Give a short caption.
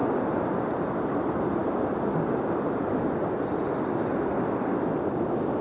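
Steady rush of fast, flood-high river water pouring through a dam, an even, unbroken noise.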